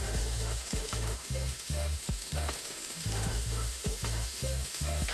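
Chopped bacon frying in a hot pan with a steady sizzle, and a utensil stirring it, clicking and scraping against the pan many times.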